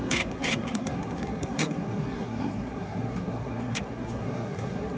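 Steady low background hum with a few short, soft clicks and rustles from hands folding and pinching a filled samosa pastry shut.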